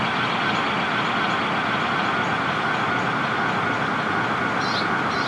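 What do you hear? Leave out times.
Spring birdsong recorded on a phone with an added echo effect.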